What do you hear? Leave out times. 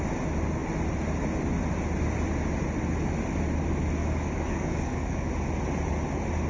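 Boat engine running steadily as a low rumble, with water and wind noise from on board.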